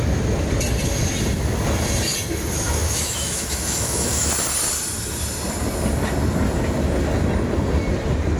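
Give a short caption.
Freight cars of a passing train rolling by close at hand, wheels and couplers rumbling and clattering on the rails.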